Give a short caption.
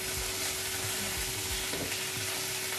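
Shutki (dried fish) sizzling as it goes into a frying pan of hot oil: a steady frying hiss that starts suddenly as the fish goes in.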